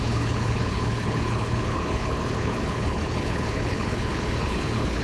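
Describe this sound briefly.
A bus engine idling steadily.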